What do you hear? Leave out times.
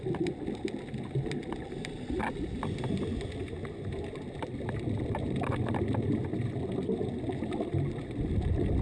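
Muffled underwater noise picked up by a dive camera in its housing.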